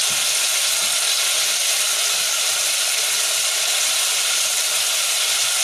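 Chopped carrots, green peppers and tomatoes sizzling steadily in hot oil in a pot.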